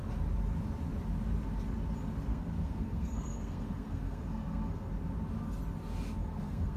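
Inside a CAF Urbos 3 tram: a steady low rumble from the car with a faint steady whine above it, and a couple of light clicks near the end.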